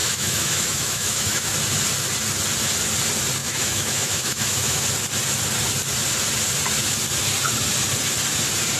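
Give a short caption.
Hot oil sizzling steadily as garlic, ginger and whole dried red chillies fry in a pan, with a few faint crackles.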